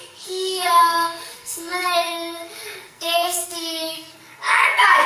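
A young child singing unaccompanied in short phrases of long, level held notes, with brief breaks between them, and a louder phrase near the end.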